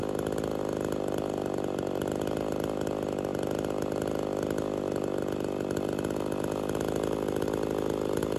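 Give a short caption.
A ported Homelite Super XL-130 two-stroke chainsaw runs at full throttle in a cut, its pitch wavering under load.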